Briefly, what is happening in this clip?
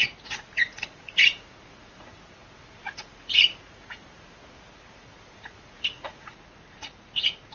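Rubber-tipped spray paint brush dabbing white paint onto a foam board, heard as soft, very brief high-pitched scratches in small clusters.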